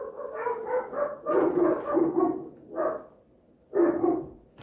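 Dog barking repeatedly: a quick run of barks, then one more about four seconds in.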